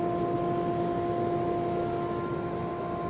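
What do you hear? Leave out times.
SuperMax 19-38 combo drum/brush sander's head motor spinning up.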